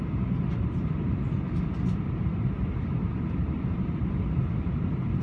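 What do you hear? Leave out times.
Steady low cabin hum of an Airbus A318 parked at the stand with its engines not yet started: the air-conditioning airflow and onboard systems, with a few faint steady tones on top.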